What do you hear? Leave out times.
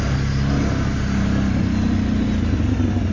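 Kawasaki KVF 750 Brute Force ATV's V-twin engine running under throttle while riding.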